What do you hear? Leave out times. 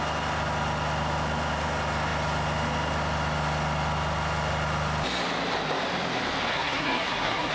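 Wood-Mizer LT40 Wide sawmill running, its Yanmar diesel engine droning steadily while the band blade makes a slow cut through a poplar log. The blade is dull.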